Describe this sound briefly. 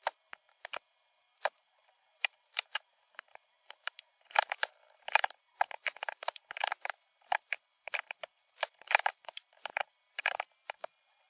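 Typing on a computer keyboard.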